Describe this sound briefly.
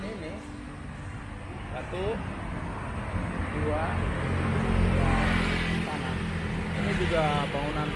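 Street traffic.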